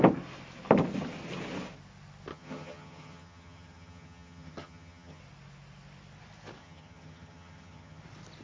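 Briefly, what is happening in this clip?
Sheets of OSB plywood knocked against wooden roof framing while being handled.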